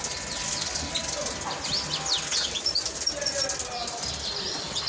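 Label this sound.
goldfinch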